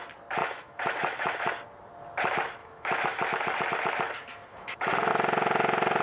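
Classic Army ECS M4 airsoft electric rifle (AEG) firing in short strings of rapid shots, then one longer, faster full-auto burst of about a second, starting about five seconds in. It is running on a dying battery.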